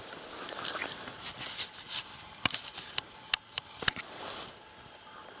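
Dry grass and stems rustling and crackling against the camera as it moves through tall dry grass, with a few sharp clicks or snaps in the middle. The rustling stops a little before the end.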